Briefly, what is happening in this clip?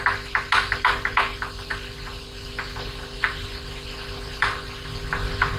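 Soldering iron held on flux-pasted chip pins, with rapid irregular crackling and ticking in clusters as the flux boils and burns off moisture corrosion on the pins.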